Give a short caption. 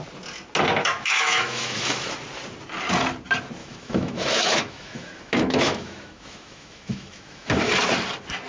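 A metal spatula scraping along the inside edge of a metal baking tray to loosen a baked chocolate sponge, with the tray itself rubbed and shifted.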